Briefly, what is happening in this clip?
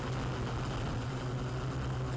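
Yuneec Q500+ quadcopter's electric motors and propellers giving a loud, steady hum while it hovers and flies.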